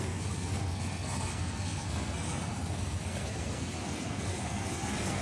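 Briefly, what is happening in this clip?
Covered hopper cars of a freight train rolling past: a steady rumble of steel wheels on rail, with scattered clicks as the wheels cross rail joints.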